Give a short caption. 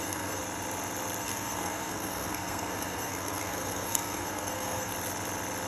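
Tribute 2.5 cc V4 model steam engine running on steam.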